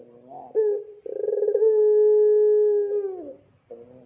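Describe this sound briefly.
Barbary dove (puter) cooing: a short note.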